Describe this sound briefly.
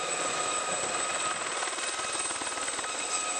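Aérospatiale SA 342 Gazelle helicopter lifting off, hovering low and making a close low pass: a steady high turbine whine over the rotor's dense wash, with its Fenestron ducted tail rotor.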